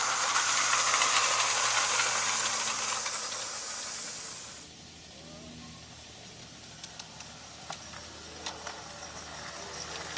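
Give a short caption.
G-scale model cog locomotive and coach running on rack-and-pinion track.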